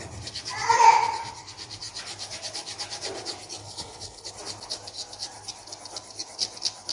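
Coloured pencil scratching rapidly back and forth on paper while shading, about six strokes a second. A short pitched call sounds about half a second in, with a fainter one a little after.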